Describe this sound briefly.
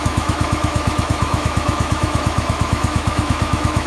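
Cub Cadet garden tractor engine idling smoothly with an even firing beat, soon after a cold start from a month of sitting unused.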